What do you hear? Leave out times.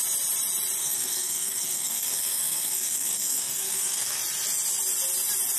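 Metalworking machine noise: a steady, high-pitched whine and hiss from a tool working steel. It changes character abruptly several times.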